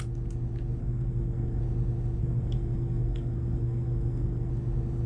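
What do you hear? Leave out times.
Steady low machine hum, with about ten scattered small clicks and taps from hands handling 3D-printed plastic parts and a screw while fitting them with an Allen key.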